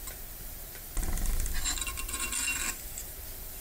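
Handling noise of soldering tools on a desk: scraping and light clinking as the iron and solder spool are put down and the LED board is picked up. It starts about a second in and lasts about two seconds.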